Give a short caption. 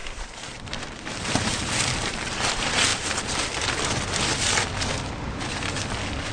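Thin plastic disposable rain poncho crinkling and rustling loudly as it is shaken out, lifted over the head and pulled on, in irregular crackly bursts.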